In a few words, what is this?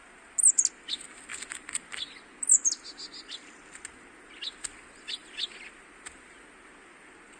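songbird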